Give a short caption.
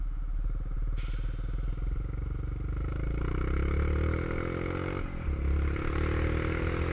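Honda CRF50's small single-cylinder four-stroke engine pulling the bike along under way.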